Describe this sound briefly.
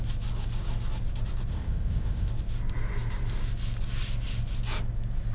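Ballpoint pen scratching over drawing paper in quick sketching strokes.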